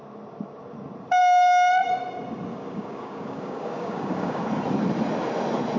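Pesa 730ML diesel multiple unit sounding one short, loud single-note horn blast about a second in, then running past, its rumble growing steadily louder as it nears.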